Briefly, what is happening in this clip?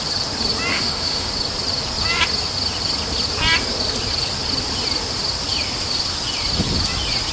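An insect's steady, pulsing high trill runs throughout.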